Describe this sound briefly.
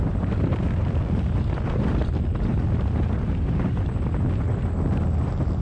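Off-road vehicle driving on a dirt trail: steady engine and tyre drone, heavily buffeted by wind on the microphone.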